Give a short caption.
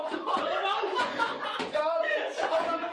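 Men's voices shouting and laughing close by, with a few sharp slaps and knocks of a boxing glove landing on a body.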